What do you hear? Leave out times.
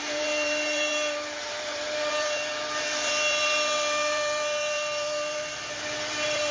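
CNC router spindle running with a steady whine while its bit carves grooves into a wooden door panel.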